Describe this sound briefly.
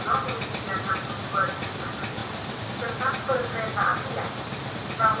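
Railway level crossing with a freight train passing.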